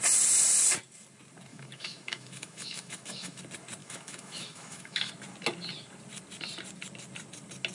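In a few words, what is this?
water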